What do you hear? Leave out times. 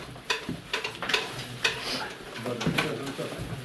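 Dishes and cutlery clinking in short sharp clicks, with several people talking at once in a small room.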